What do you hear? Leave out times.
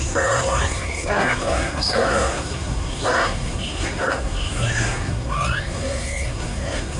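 Long-tailed macaques giving short, high, arched coos and squeaks, in clusters, with small birds chirping high above them.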